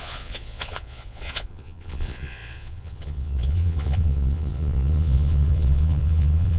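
Low rumble of a car, swelling strongly about three seconds in and staying loud, with a few light clicks and rattles before it.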